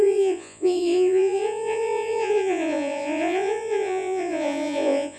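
A woman singing a Telugu padyam solo, with no accompaniment: a short held note, a brief breath about half a second in, then one long ornamented phrase that slowly rises and falls in pitch before a pause near the end.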